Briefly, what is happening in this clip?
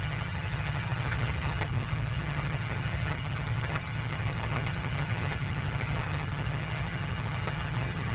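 Buell 1125's Rotax V-twin idling in gear with the clutch lever released, spinning the rear wheel on a stand through its drive belt, with a constant clatter and clunking from the drivetrain. The clunking comes only in gear with the clutch out, and the owner takes it for a transmission fault that sounds pretty bad.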